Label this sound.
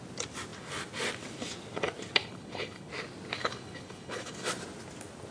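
plastic wrap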